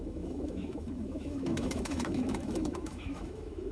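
Several domestic pigeons cooing in a loft, their low warbling calls overlapping. A burst of rapid clicks comes about halfway through.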